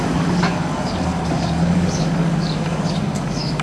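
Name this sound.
car engine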